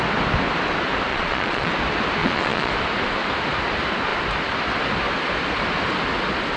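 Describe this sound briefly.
Steady hiss of calm surf washing onto a flat sandy beach at the tide's edge.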